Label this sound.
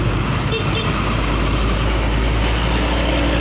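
traffic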